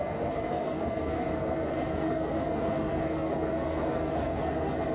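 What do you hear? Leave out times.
Diesel locomotive idling steadily at close range, an even mechanical drone with a constant hum.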